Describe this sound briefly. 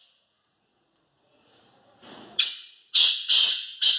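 Black francolin (kala teetar) calling.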